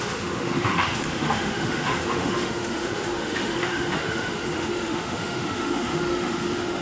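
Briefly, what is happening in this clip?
SANY SY215C excavator running, its diesel engine and hydraulic pump working under load with a whine that rises and falls as the boom moves.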